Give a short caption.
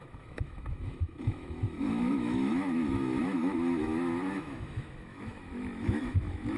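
Racing quad's engine heard from on board, revving up and falling back again and again as it accelerates down the straights and shuts off for the turns, with wind noise on the microphone and an occasional knock over the engine.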